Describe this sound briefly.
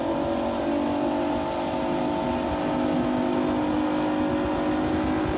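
Mercury 225 outboard motor accelerating a bass boat onto plane.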